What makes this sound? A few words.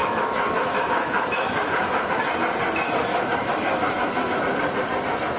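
model train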